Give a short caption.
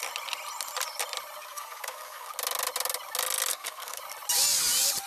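Claw hammer pulling old nails out of a reclaimed barnwood board: a run of sharp clicks and knocks of steel on wood and nail.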